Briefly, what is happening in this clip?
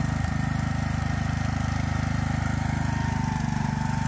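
Garden tractor's small engine running steadily while the tractor is stuck in deep mud.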